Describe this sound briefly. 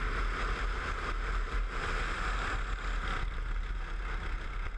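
Go-kart engine running at racing speed, heard from on board the kart, its pitch rising and falling as it accelerates out of corners and backs off for them, over a constant low rumble.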